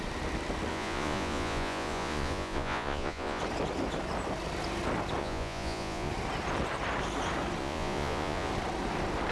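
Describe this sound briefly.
On-board sound of a go-kart lapping at racing speed: steady low rumble and wind noise on the camera microphone over the kart's running noise. Faint tones drift up and down in pitch as it speeds up and slows for the corners.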